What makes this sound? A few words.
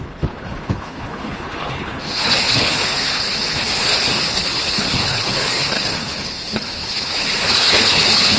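ocean waves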